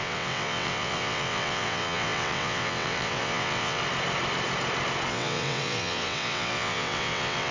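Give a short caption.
Used Cummins 5.9L 12-valve inline-six turbo diesel running during its run-in. Its speed steps up and down several times.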